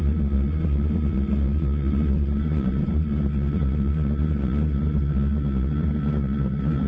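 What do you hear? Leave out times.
Steady loud wind and road rumble on an action camera's microphone riding on a moving e-bike, with a thin steady whine running over it.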